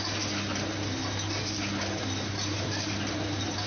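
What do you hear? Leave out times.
Semi-automatic three-side-sealing sachet packing machine running: a steady motor hum under continual irregular metallic clicking and clatter from its film feed and sealing and cutting jaws.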